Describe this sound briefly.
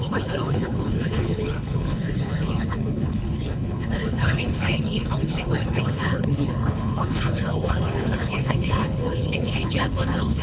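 MTR K-train car running at speed, with a steady, loud low rumble of wheels and traction gear in the passenger saloon and passengers talking over it.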